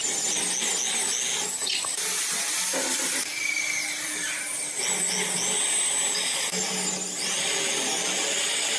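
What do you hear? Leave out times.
Corded electric drill boring holes through a wooden board, running in a series of bursts that start and stop, its motor pitch dipping as the bit bites into the wood.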